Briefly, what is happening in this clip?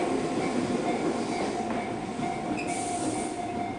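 Japanese railway level-crossing bell ringing steadily while a Tobu 8000-series two-car electric train runs past over the crossing.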